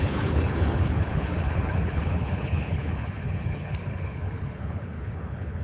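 Rumble and wheel noise of a freight train's last cars, covered hoppers among them, rolling past, fading steadily as the end of the train moves away.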